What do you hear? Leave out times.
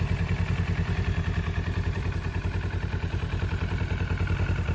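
Kawasaki Z650's 649 cc parallel-twin engine idling steadily.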